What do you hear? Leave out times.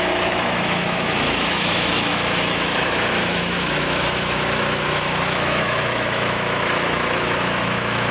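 Small petrol engine running steadily, driving a belt-driven leaf and twig shredder, with the hiss and rattle of green plant material being chopped in the cutting drum.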